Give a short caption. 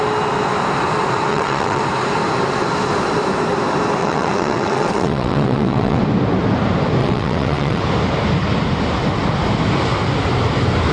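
F-22 Raptor's twin F119 turbofan engines running with a steady high whine while the jet sits and taxis, the sound jumping abruptly where the clips change.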